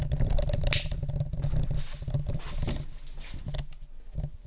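Handling noise from a video camera being lifted off its mount and moved by hand: rubbing, bumps and clicks on the microphone over a heavy low rumble that thins out about three seconds in.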